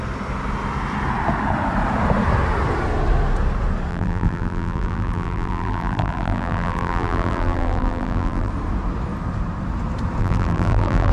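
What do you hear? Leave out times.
Street traffic: cars passing on the road one after another.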